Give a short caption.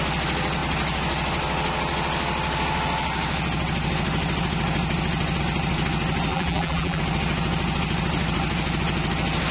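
Engine-driven grass chopper running at a steady speed while grass stalks are fed in and chopped.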